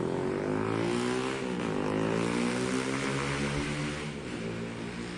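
Coach bus's Scania diesel engine pulling out under load up the ferry's ramp, its note rising, dipping briefly about one and a half seconds in, then rising again.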